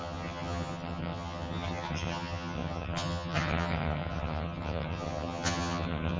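Football being kicked and caught in a sports hall: a few sharp thuds, the loudest about three seconds in, over a steady low hall hum.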